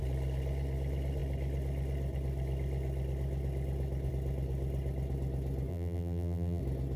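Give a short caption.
Sixth-generation Chevrolet Camaro exhaust idling steadily with a deep, even drone. The car has a Flowmaster midpipe with the secondary cats deleted and Flowmaster 10 Series mufflers exiting through the stock NPP valved tips.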